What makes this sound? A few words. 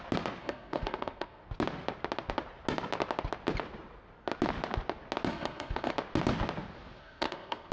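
fireworks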